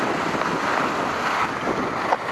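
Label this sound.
skis on snow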